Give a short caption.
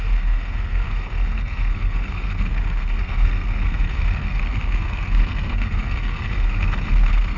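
Steady wind and road noise from a moving vehicle, heard by a camera mounted on the outside of the body: a deep rumble from air buffeting the camera and tyres on asphalt, under an even hiss.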